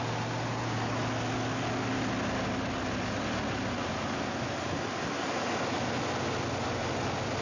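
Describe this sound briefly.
1982 Ford F-150's carbureted engine idling steadily just after a cold start, running on a choke set by hand because the automatic choke is not engaging.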